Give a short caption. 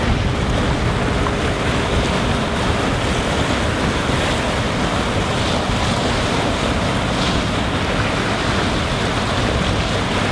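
Steady wind rushing over the microphone, with waves on open water.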